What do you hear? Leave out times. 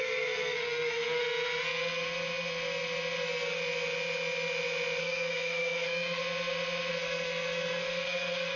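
Four brushless motors of an FPV quadcopter (T-Motor Velox V2207 V2.0, 2550KV) whining steadily in flight.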